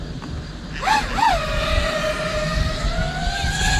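FPV freestyle quadcopter's brushless motors whining as the drone takes off. About a second in, the pitch jumps up twice in quick succession as the throttle is punched, then the whine holds steady, rising slowly in pitch as the drone flies.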